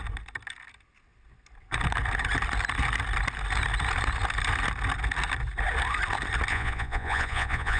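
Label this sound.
RC car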